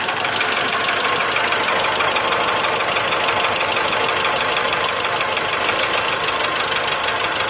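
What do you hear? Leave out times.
Mitsubishi Strada Triton diesel engine idling rough, with a rapid, steady tak-tak-tak knock. The knock carries on with injector number 3 cut out, so that cylinder is not its cause; the mechanic comes to suspect injector number 1.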